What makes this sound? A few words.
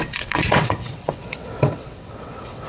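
pull cord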